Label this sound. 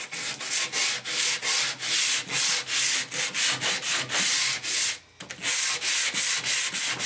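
wood rubbing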